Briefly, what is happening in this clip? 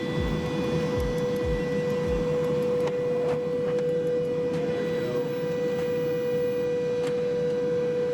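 Glowforge laser cutter's fans running with a steady whooshing hiss and a steady hum.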